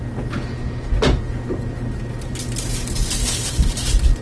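Dry seasoning rub being shaken from a shaker bottle over a raw turkey: a rapid, light rattling patter that starts about two seconds in. A single sharp click comes about half a second in.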